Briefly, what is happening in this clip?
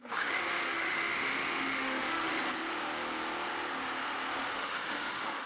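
Reciprocating saw cutting through the thin plastic wall of a large water jar.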